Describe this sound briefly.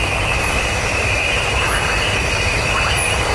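Field recording of an African savanna soundscape at evening: a steady high-pitched insect chorus.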